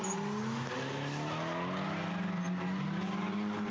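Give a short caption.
Nissan 200SX's swapped-in VR38DETT twin-turbo V6 revved hard while drifting, its pitch swinging up and down over the noise of skidding tyres.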